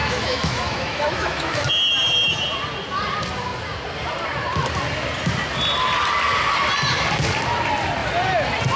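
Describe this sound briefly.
Voices of players and spectators calling out in a large indoor sports hall, with the sharp smacks of a volleyball being hit during a rally.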